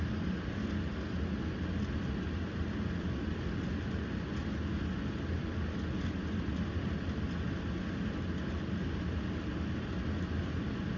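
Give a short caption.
Steady low hum with an even hiss, like a fan or other appliance running in a small room, with faint rustling of a towel as a wet puppy is rubbed dry.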